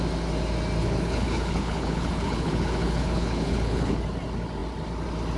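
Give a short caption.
Small wooden passenger boat's engine running steadily under way, a loud low drone with a steady hum, over water rushing along the hull.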